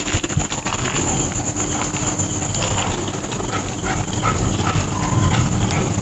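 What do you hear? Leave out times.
A dog barking several times.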